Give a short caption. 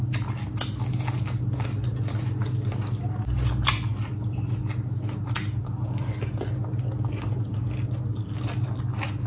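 A person chewing and eating rice and curry by hand.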